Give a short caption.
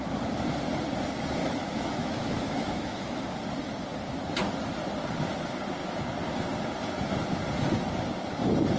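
Steady rushing of water churned by the S.S. Badger's propeller wash as the ferry backs into its slip.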